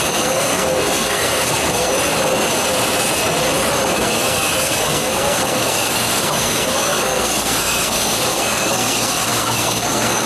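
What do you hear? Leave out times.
1993 Sakurai SC 102 DX screen-printing press line running in production: a steady rushing machine noise with a high whine over it and a low hum that drops out and comes back a few times.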